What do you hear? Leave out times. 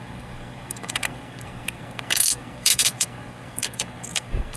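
Irregular short, sharp clicks and clatters of hand tools and hardware being handled while fitting a wall stud, about a dozen spread through.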